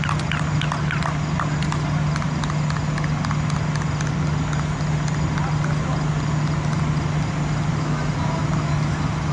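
Scattered hand claps from fielders, a few a second and uneven, dying away about one and a half seconds in, over a steady low hum.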